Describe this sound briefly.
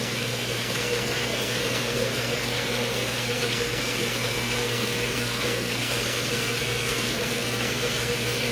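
Indoor pond's water circulation running: a steady rush of moving water over a constant low pump hum.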